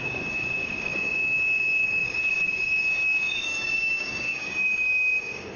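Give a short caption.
Freight cars of a Santa Fe train rolling past with a steady rumble.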